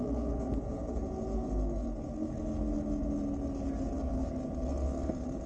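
E-Ride Pro SS electric motorbike's motor and drivetrain whining and slowly falling in pitch as the bike eases off, over a steady low rumble of wind on the microphone.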